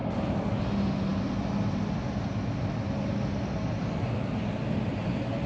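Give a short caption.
Large diesel farm tractors in a slow convoy, engines running with a steady low hum.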